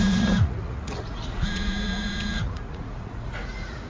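Mobile phone vibrating against a wooden tabletop on an incoming call: two buzzes of about a second each, the first ending about half a second in and the second starting about a second later, each sagging in pitch as the motor stops.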